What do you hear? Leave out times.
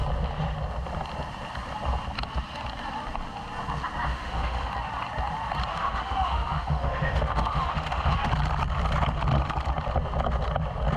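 Water spraying and splashing from fire hoses amid the shouting voices of a fire crew.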